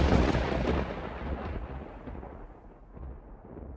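Thunderclap: a sudden loud crack that rolls into a long rumble and fades away over several seconds, with a couple of smaller rumbles near the end.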